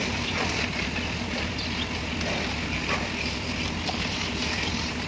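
Steady background noise with faint scraping and a few light taps from plastering tools working wet cement render on a wall.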